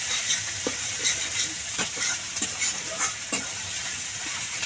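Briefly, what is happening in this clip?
Oil sizzling in a metal kadhai as garlic fries.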